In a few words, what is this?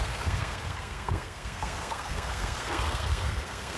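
waves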